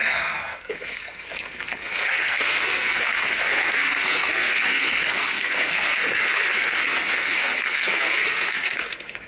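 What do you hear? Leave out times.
Water trickling and running steadily.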